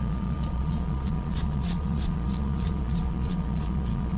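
Nutmeg being put on raw chicken pieces: quick, light, even strokes, about three a second, over a steady low hum.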